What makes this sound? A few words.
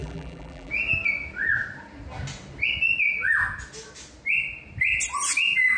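songbird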